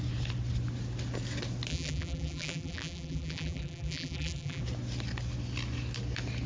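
Folded paper being handled and creased by hand while a paper ninja star is folded: faint, scattered crisp ticks and rustles, over a steady low hum.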